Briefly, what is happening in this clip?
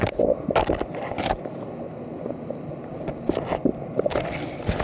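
Muffled underwater sound picked up by a phone held beneath the sea surface: a steady low hum throughout.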